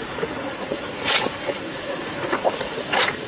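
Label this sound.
insect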